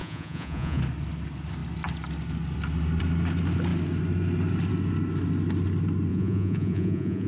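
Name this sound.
engine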